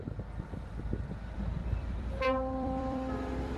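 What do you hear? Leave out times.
MAN heavy-haul truck's diesel engine running low as it passes.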